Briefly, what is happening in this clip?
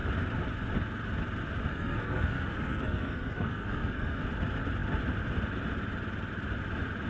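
Motorcycle on the move at a steady pace: the engine running under steady wind rush and road noise on the camera's microphone.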